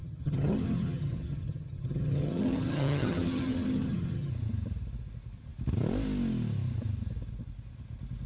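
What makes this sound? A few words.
motorcycle exhaust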